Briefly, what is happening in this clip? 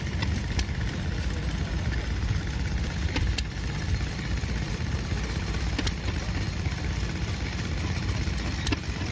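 Vintage stationary engines running: a steady low chugging with occasional sharp ticks.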